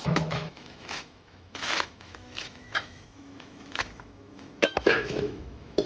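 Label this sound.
coconut grating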